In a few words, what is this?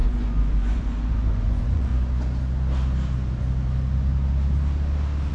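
truck engine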